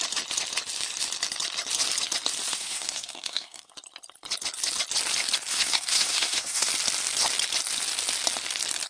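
Scrambled egg and onion sizzling and crackling in hot oil in a kadhai while it is stirred. The sizzle eases briefly about three and a half seconds in, then cuts off suddenly near the end.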